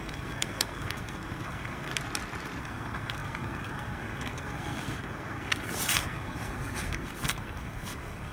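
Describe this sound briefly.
HO scale model train, a brass 2-10-2 steam locomotive with freight cars, running past close by on the track: a steady low hum of the running gear with scattered sharp clicks from the wheels on the rails.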